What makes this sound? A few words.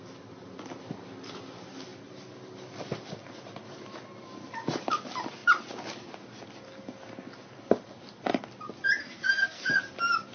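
puppy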